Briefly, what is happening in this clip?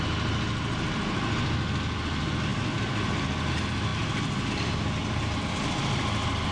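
EMD SW8 diesel switchers with their eight-cylinder 567 engines running under load as the freight train rolls by.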